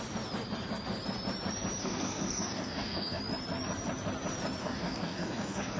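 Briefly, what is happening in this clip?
Paper-cup-fan die-cutting and punching machine with inline printer running at speed: a dense mechanical clatter with a fast, even rhythm of punching strokes.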